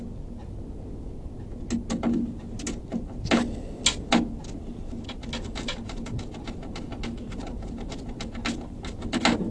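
Irregular small clicks and taps of hands working inside an inkjet printer, handling its plastic and metal parts, over a faint steady hum.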